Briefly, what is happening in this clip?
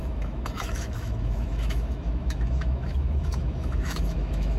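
Steady low rumble inside a car cabin, with scattered small clicks and taps as a lip oil tube and its applicator wand are handled and capped.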